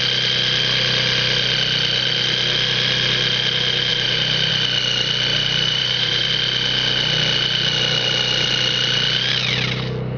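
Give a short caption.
Chicago Electric electric body saw running with a steady high whine as it works at a broken-off windmill bolt.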